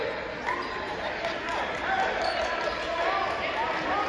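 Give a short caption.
Basketball bouncing on a hardwood gym court during play, amid voices of players, coaches and spectators echoing in a large gym.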